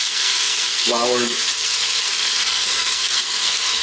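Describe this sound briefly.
Floured corned beef cubes sizzling in hot olive oil in a stainless steel stock pot as they sear and brown, a steady loud frying hiss.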